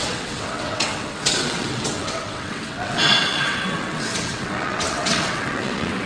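Hands handling optical fibre and a plastic splice protection sleeve: a few soft clicks and rustles, with a louder scratchy rustle a little past halfway.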